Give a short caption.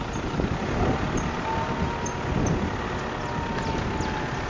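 Wind blowing on the microphone, a steady rushing noise.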